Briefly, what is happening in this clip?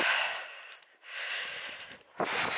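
A person breathing heavily and close to the microphone.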